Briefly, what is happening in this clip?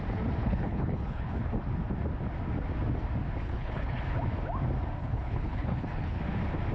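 Steady rush of wind over the microphone of a camera riding on a road bike at speed, mixed with tyre and road noise, with scattered short rising squeaks.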